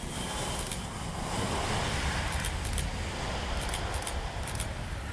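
Wind buffeting a phone microphone over the steady distant roar of a Super Air Jet Airbus A320's jet engines as it rolls out on the runway after landing, swelling a second or two in. A few brief high rustles come through as the camera moves past leaves.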